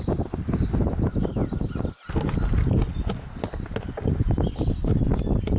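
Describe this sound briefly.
A plastic spatula stirring finely chopped raw vegetables in a plastic tub: dense, close rustling and clicking.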